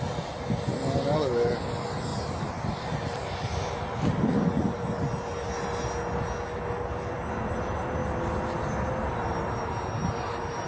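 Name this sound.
model jet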